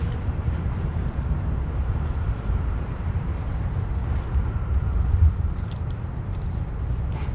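Steady low rumble of outdoor background noise, with a few faint ticks and no speech.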